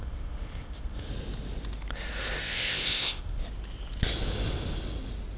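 A person breathing close to the microphone: one breath builds for about a second and cuts off, then a second breath starts abruptly and fades.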